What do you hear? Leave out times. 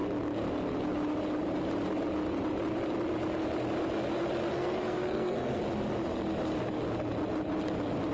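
Onboard sound of a PASS asphalt modified race car's V8 engine at racing speed, very loud.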